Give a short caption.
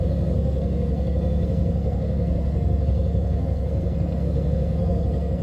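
A fishing boat's engine running steadily: a low, even drone that holds the same pitch throughout.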